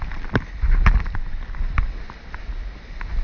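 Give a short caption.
Kayak paddling on a river.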